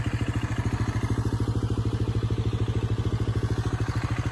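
Dirt bike engine idling at a steady, even, rapid beat.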